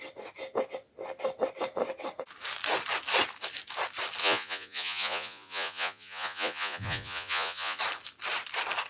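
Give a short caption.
A Bark River Bushcrafter knife blade scraping a beech-wood file handle in quick, even back-and-forth strokes, with a faint steady tone under the scraping.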